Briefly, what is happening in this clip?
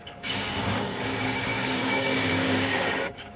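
A steel turning tool scraping and cutting a large blank spinning on a wood lathe, a steady hissing scrape broken by many short gaps.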